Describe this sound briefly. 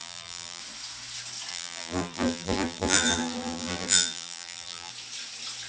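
Clinks, knocks and scrapes of a metal utensil and a sauce jar on a pizza pan as pizza sauce is spread over the dough, coming in short clusters over a steady low hum and hiss.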